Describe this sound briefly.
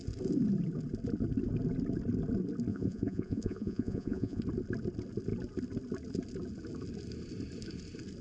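Scuba diver's regulator breathing heard underwater.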